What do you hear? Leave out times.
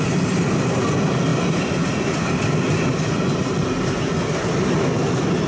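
Container-laden flat wagons of a freight train rolling past at speed.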